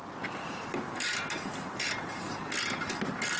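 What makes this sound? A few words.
ratchet wrench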